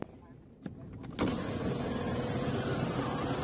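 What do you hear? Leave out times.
A Toyota car driving, its engine and road noise heard from inside the cabin.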